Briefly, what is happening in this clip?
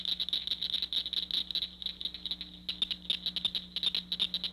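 Outdoor chorus of calling frogs or insects.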